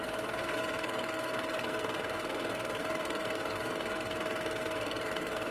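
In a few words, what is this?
hum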